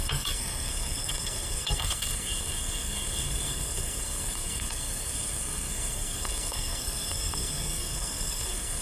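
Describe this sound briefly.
Night-time tropical forest insect chorus.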